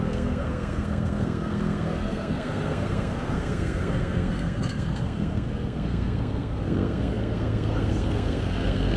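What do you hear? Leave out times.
Roadside traffic ambience with people's voices.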